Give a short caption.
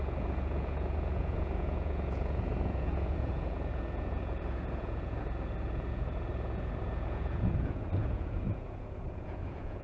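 A vehicle engine running steadily under a haze of wind and road noise.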